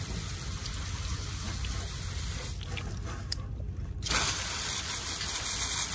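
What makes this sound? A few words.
water spray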